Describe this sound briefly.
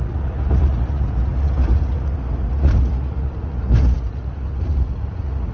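Cab noise of a 1992 Nissan Caravan camper van at freeway speed: its TD27 turbo diesel engine running steadily under road and tyre rumble, with a few brief knocks and rattles.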